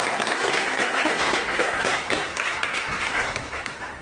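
A small group of people applauding by hand, the clapping thinning out and fading over the last second or so.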